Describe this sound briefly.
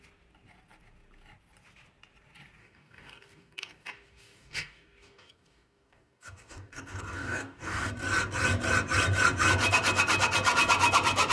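Hand hacksaw cutting through a metal tube clamped in a bench vise, in a run of quick rasping strokes.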